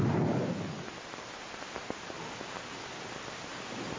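The rumbling, echoing tail of a Claymore mine blast dying away over about a second, then faint background with one small click about two seconds in.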